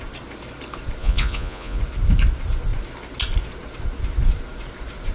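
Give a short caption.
A person biting into and chewing a Big Mac hamburger close to the microphone.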